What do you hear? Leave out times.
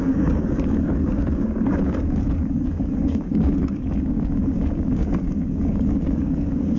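Wind rushing over the microphone of a camera on a mountain bike racing downhill, with the bike's tyres and frame rattling over rough trail. The rush is loud and steady, with scattered knocks from bumps.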